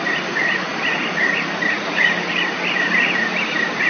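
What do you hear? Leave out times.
Forest ambience: a steady high insect hum.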